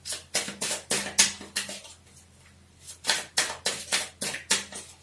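Tarot cards being handled on a table: two quick runs of about six crisp card snaps and slaps each, about four a second, with a pause between them.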